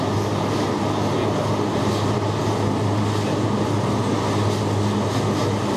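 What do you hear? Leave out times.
Electric rack-railway train running steadily, heard from the driver's cab.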